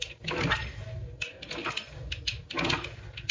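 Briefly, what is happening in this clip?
Pizza cutter wheel rolling through a sheet of stiff rolled-out wheat dough on a board, cutting it into strips.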